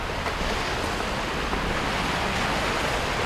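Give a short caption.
Sea surf washing and breaking against black lava rocks along the shore.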